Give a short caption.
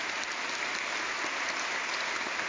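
Audience applauding steadily in a concert hall.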